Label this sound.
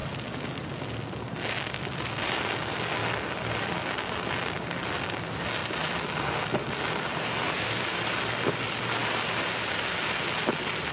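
fireworks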